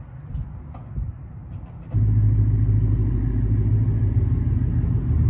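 A neighboring car's engine comes in abruptly about one and a half seconds in and then runs steadily with a low, even hum. Before it, a few light clicks.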